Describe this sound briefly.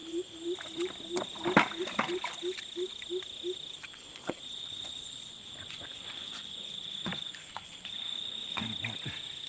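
Night chorus: a cricket trills steadily at a high pitch throughout.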